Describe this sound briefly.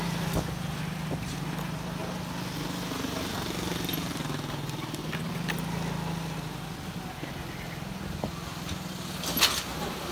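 Engines of slow-moving vehicles in a narrow street.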